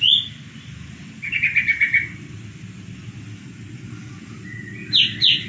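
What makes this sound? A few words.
rooster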